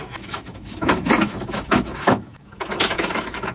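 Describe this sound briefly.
A plywood table-saw extension being handled and fitted onto the saw's aluminium rail.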